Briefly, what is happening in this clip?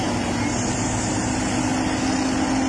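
Excavator's heavy diesel engine running steadily under load while it lifts a large marble block onto a lorry, a constant low hum.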